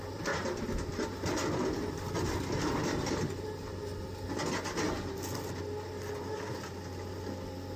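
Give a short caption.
Diesel excavators running steadily under repeated clanks and crashes of rock. The sounds come from a hydraulic rock breaker hammering boulders and from rock dropped out of an excavator bucket into a steel dump-truck body.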